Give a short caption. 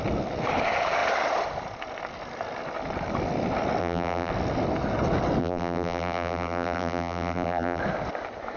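Mountain bike rolling down a dirt singletrack: a steady rough rumble of tyres on the ground and air rushing past.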